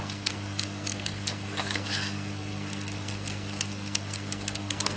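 Small paper snips cutting rose red card stock, a string of faint, irregular snips of the blades as they cut close around a stamped outline, over a low steady hum.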